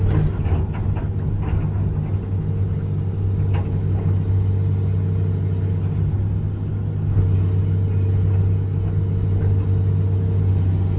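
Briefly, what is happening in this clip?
John Deere 200LC (Hitachi EX200) excavator's diesel engine running steadily under hydraulic load as the boom and bucket work.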